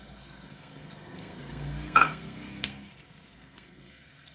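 Handling of a non-stick pan with cooking oil just poured in and a wooden spatula in it: a faint low rumble swells toward the middle, then two short knocks land about two seconds in and again just before three seconds, the second the sharper.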